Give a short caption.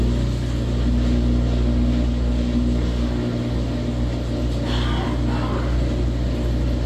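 A Maytag washing machine running: a steady motor hum with a deep low rumble.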